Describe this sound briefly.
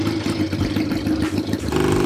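1952 Triumph hardtail motorcycle's engine running.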